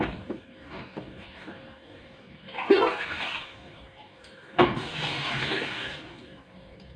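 Water gushing out through a washing machine's drain in two surges, about two and a half and four and a half seconds in: the drain is flowing freely again after the coins and buttons clogging it were cleared.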